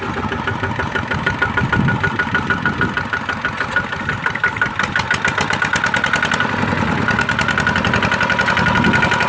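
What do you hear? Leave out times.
Kubota ZT140 single-cylinder diesel engine of a two-wheel walking tractor running under load, its rhythmic knock rising and falling as the throttle is worked.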